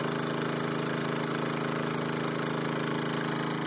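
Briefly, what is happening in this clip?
Small gasoline engine of a portable water pump running steadily at a constant speed.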